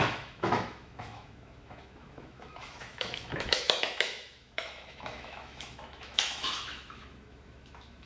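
Kitchen handling noises: a few knocks and thuds, then a run of clicks and crackles about three to four seconds in as a cream carton is handled and opened, and one more knock about six seconds in.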